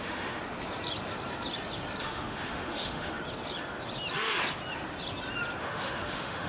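Small birds chirping over a steady outdoor background rush, with one short, loud burst of noise about four and a half seconds in.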